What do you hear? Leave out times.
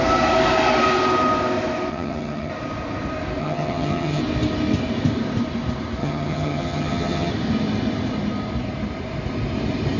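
A train running past on the track, wheels rumbling and clattering without a break.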